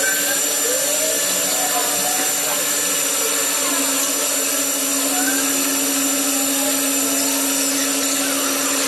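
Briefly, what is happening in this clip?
A manual lathe running while a small twist drill in its chuck bores a hole into a metal chamber sidelever. There is a steady machine hum with a constant low tone and scattered short squeaks as the bit cuts.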